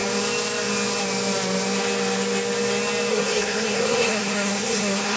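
DeWalt random orbital sander with 220-grit paper running steadily, with a constant hum, as it sands rust off a bandsaw table. A shop vacuum runs alongside, its hose drawing away the rusty dust.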